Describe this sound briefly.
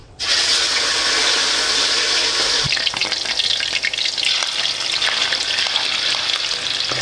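Pieces of meat sizzling in hot oil in a wok and being stirred with a wooden spatula.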